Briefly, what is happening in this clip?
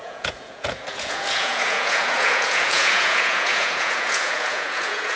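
Two dull thumps.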